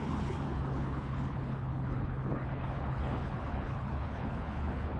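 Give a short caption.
Road traffic noise.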